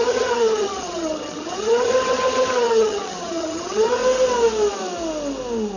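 Electric motor and drivetrain of a Tiger 1100W 36V electric dirt bike whining as the throttle is twisted: the pitch climbs and drops three times, then winds down as the throttle is let go near the end.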